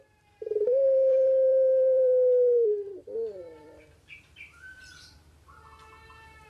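Puter pelung dove singing its long call: a short falling note, then a loud held note of about two seconds that sags and slides down in pitch. Fainter, higher-pitched calls of other birds follow in the second half.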